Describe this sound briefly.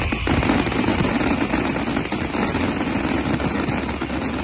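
Fireworks finale barrage: many shells and crackling effects going off at once in rapid, overlapping bangs and crackle.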